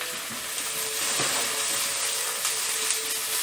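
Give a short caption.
Onion, garlic and spinach sizzling steadily in a frying pan on a glass cooktop, stirred now and then with a utensil.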